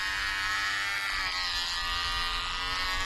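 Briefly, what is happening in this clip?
Electric hair clippers buzzing steadily as they cut short hair, the pitch wavering a little as the blades take the hair.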